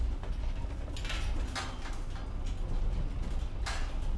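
Old truck rattling and creaking while riding in its enclosed wooden-floored cargo bed, over a steady low rumble, with a few sharper rattles along the way.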